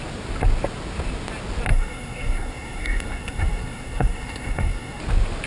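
Footsteps on a rocky, gravelly dirt trail: a steady walking rhythm of crunching steps, about two a second, with one sharper knock about one and a half seconds in.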